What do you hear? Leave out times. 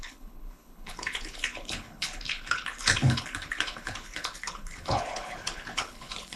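European badger chewing and crunching food scraps off the floor: a fast, irregular patter of small crunches and clicks, with a few louder soft knocks.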